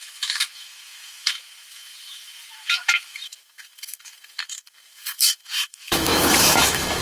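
A few faint, sparse clicks and light clinks of wooden kebab skewers and bread being set down on metal serving plates, the sharpest about two and a half seconds in. From about five and a half seconds in, a faint steady background hiss comes up.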